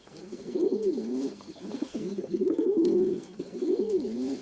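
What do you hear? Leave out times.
Feral rock pigeons cooing: a run of low coos, one after another with short pauses, each rising and falling in pitch.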